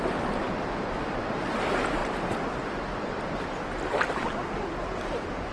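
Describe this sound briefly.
The Ganges flowing past and lapping at a pebbly shore: a steady wash of water noise, with a few faint clicks.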